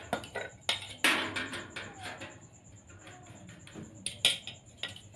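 Steel square and ruler being handled against a galvanized light-steel frame and tiled floor: a series of light metallic clicks, taps and short scrapes, with the sharpest ones about a second in and again near the end.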